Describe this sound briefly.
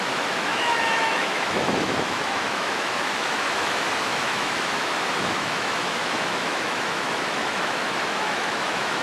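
Heavy surf of a rough sea: waves breaking and rushing onto the beach, a steady loud wash of water noise that swells slightly as the bigger waves break.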